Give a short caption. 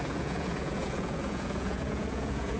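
Light single-rotor helicopter flying low overhead, its rotor and engine drone steady throughout.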